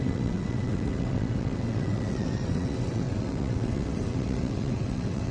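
Ship's engine-room machinery running steadily: an even noise with a low hum underneath and a faint high whine.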